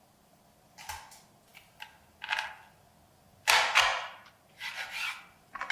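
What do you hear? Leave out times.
Chef's knife cutting through raw chicken joints on a wooden cutting board: about six short cuts.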